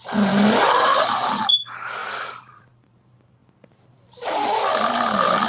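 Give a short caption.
A sleeping person snoring.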